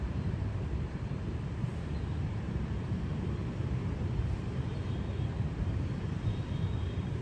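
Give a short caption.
Twin-engine jet airliner on final approach, still some way off: a steady low rumble with a faint high engine whine that comes and goes above it.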